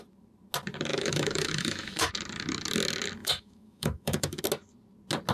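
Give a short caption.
Small magnetic balls clicking sharply as rows and blocks of them snap together and are pressed into place. Longer stretches of dense clattering come between the separate clicks.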